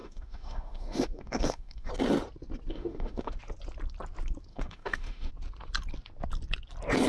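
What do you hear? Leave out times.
Close-miked eating: noodles in a thick, saucy coating are slurped into the mouth in several drawn-out slurps.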